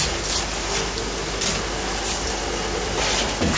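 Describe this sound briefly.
Scattered faint crackles and rustles of dry pineapple leaves being pulled off a pineapple crown by hand.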